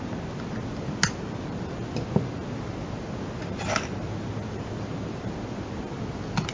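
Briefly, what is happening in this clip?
Irregular small clicks and taps of a small screwdriver working against the plastic housing and parts inside an opened Bluetooth speaker, a few at a time.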